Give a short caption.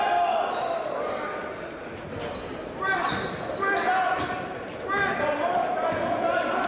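Live high school basketball game echoing in a gym: shouting voices from players and the crowd, with a basketball being dribbled on the hardwood court and high sneaker squeaks.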